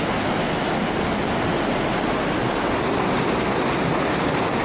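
Fast-flowing, milky-grey mountain river rushing past a concrete wall in its bed: a steady rush of water, a little louder about halfway through.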